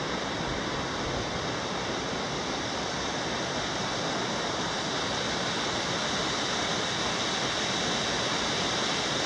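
Steady rush of a creek's water cascading over boulders, growing slightly louder near the end.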